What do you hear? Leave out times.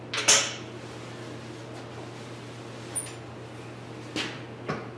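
A few sharp metal knocks and clicks from a wood lathe's chuck and tools being handled.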